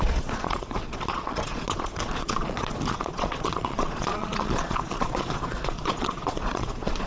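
Horses' hooves clopping at a walk on a stony dirt trail, irregular strikes from several horses. A low thump right at the start.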